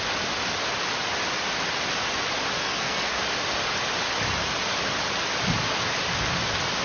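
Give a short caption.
Steady rain ambience, an even hiss of rainfall.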